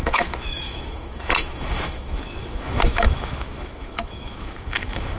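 Sharp metallic clicks from the bolt of a Savage 93R17 .17 HMR rifle being worked after a shot, seven or so separate clicks spaced irregularly, the loudest pairs near the start and about two and a half seconds in.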